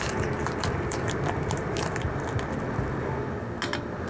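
A spatula scraping and tapping against a glass mixing bowl while scooping whipped strawberry cream: a run of small irregular clicks, then a sharper double click near the end.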